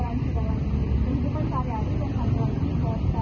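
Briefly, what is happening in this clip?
Steady low rumble of outdoor background noise, with faint voices talking in the background.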